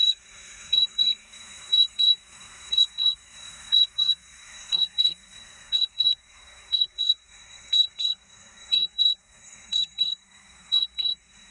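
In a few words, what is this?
drone controller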